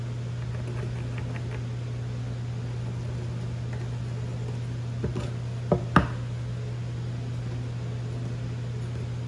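A small metal toggle clamp knocked twice against a wooden workbench as it is set down, about five and a half seconds in, over a steady low hum; a couple of faint clicks come near the end.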